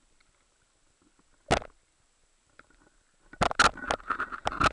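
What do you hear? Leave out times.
Handling noise from a camera as it is moved underwater and brought up into the air: scattered sharp knocks.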